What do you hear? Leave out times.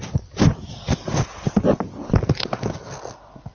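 Handling noise from a phone being carried and covered.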